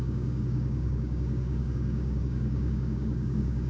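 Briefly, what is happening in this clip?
Cummins ISX 525 hp diesel of a fully loaded International ProStar dump truck running steadily on the road, heard from inside the cab as a constant low engine drone with road noise.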